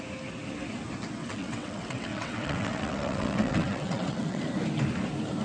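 Miniature live-steam railway train running past close by: the small locomotive and its riding car rolling on the track with a rumble and some clicking of wheels on the rails, getting louder as it draws near.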